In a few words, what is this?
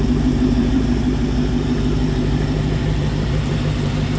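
car engine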